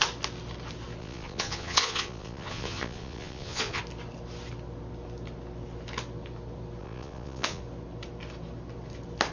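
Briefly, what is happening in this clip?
A cardboard vinyl-record mailer being handled and opened by hand: scattered taps, scrapes and rustles of stiff cardboard, a few at a time with pauses between, over a faint steady hum.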